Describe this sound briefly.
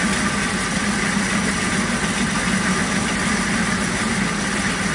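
Centre lathe starting up: a low hum.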